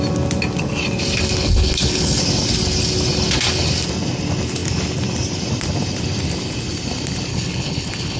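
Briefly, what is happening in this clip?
Small utensils clicking and clinking against a miniature pan.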